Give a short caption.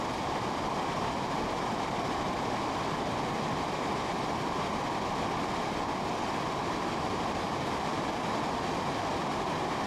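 Steady rushing of a fast-flowing woodland creek.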